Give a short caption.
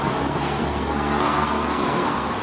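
Road traffic noise.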